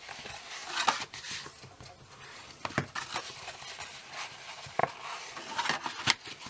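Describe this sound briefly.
Scored cardstock being folded and burnished with a bone folder: repeated papery swishes and scraping rubs, with a few sharp taps.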